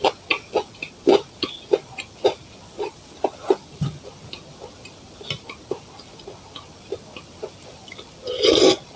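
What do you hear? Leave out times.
Close-miked chewing of martabak telor (savoury stuffed egg-and-meat pancake) with pickled cucumber.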